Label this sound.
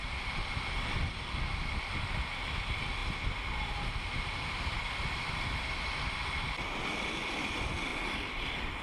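wind noise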